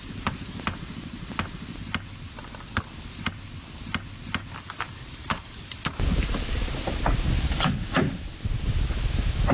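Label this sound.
power planer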